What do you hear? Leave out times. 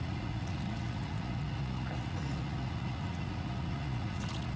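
Induction hob humming steadily under a saucepan of broth.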